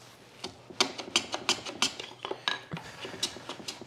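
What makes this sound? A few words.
hand plane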